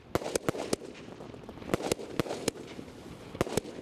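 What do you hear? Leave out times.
A Diwali sky-shot aerial firework firing, its shells bursting overhead.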